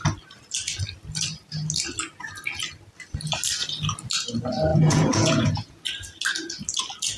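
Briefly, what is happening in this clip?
Close-miked eating sounds: wet chewing and lip-smacking clicks, many small ones in quick, irregular succession, from people eating rice and fish curry by hand.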